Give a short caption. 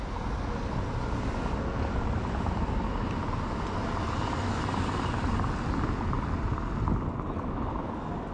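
Cars driving slowly past on a paved town street.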